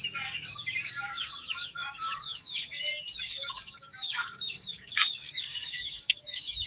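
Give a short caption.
Chicks peeping continuously, a rapid stream of high falling peeps.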